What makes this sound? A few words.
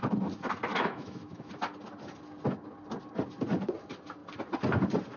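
plastic trim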